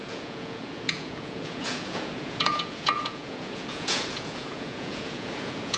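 Socket ratchet and wrench clicking and clinking in several short bursts, some with a brief metallic ring, as clutch pressure plate bolts are run down onto the flywheel.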